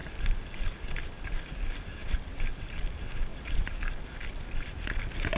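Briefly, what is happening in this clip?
Wind buffeting the microphone of a body-worn camera, with scattered crunching footsteps on a rocky scree path.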